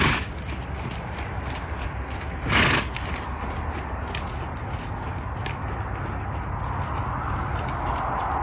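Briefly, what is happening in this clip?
A horse's hooves beating on sandy arena footing as it trots and lopes, a steady run of soft hoofbeats.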